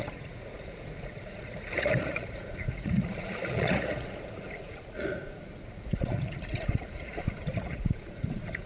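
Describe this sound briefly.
Water heard underwater through a GoPro Hero 2's waterproof housing.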